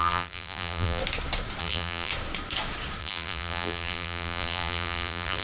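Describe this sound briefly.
Mustard seeds frying in hot coconut oil in a pan.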